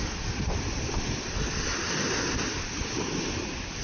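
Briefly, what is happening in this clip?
Small sea waves breaking and washing over a pebble beach, with wind buffeting the microphone.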